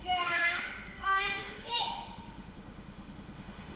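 A young child's high-pitched voice making three short calls in the first two seconds, over a steady low hum.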